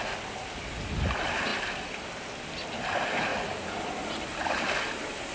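A person wading through shallow water and soft mud, a faint slosh with each stride about every one and a half seconds.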